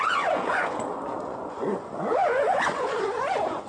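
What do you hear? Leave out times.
Fabric and clear vinyl panels of a pop-up dome tent rustling and crinkling as it is collapsed and folded, in uneven swells.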